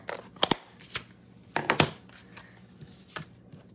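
Papercraft supplies and cardstock being handled and set down on a tabletop: a few sharp taps and clicks with light paper rustling.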